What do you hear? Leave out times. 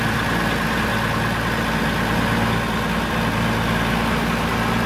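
Cummins L10 inline-six diesel engine of a 1990 Champion 740A motor grader idling steadily.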